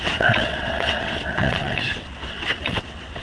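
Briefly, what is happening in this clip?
Scattered metal clicks and clinks of a hand tool working the turnbuckle on a Kubota L5450's three-point-hitch link, as it is tightened.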